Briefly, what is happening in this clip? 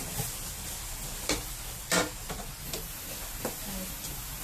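Cookware being handled.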